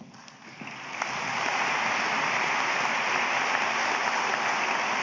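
Audience applauding, the clapping swelling over about the first second and then going on steadily.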